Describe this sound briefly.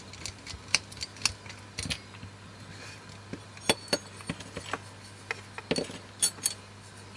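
Small metal parts clinking and clicking as screws are undone and the cast-metal optical block of a projector is taken apart.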